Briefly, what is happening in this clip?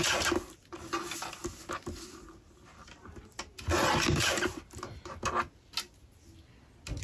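A guillotine paper trimmer cutting printed card.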